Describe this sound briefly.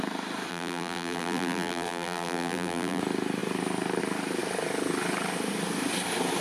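Airbus H145 air-ambulance helicopter lifting off and hovering low.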